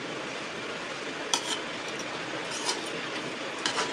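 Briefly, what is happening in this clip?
A serving spoon clinking against a metal cooking pot and plate as cooked rice is scooped out.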